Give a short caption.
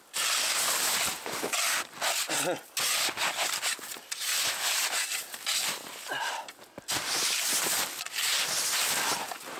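Metal-bladed snow shovel scraping into and scooping heavy snow in a run of irregular strokes.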